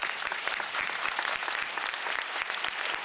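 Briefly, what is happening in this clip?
Large audience applauding, many hands clapping at once in a dense, steady patter.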